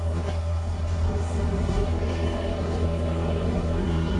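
Inside a Charleroi TEC light-rail tram on the move: a steady low hum from the car. About one and a half seconds in, a steady droning tone from the traction drive sets in and holds.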